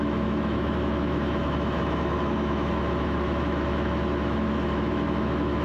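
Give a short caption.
Light aircraft's piston engine and propeller droning steadily in flight, heard from inside the cabin.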